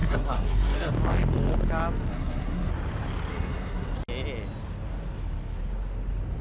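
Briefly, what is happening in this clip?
Busy road traffic.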